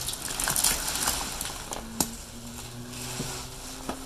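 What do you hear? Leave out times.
Wet sponges caked in Comet cleansing powder being squeezed and crumbled by hand in a plastic tub.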